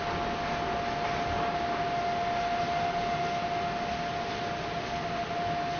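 Electric commuter train running at steady speed, heard from inside the carriage: an even rumbling running noise with a constant high-pitched whine that holds one pitch throughout.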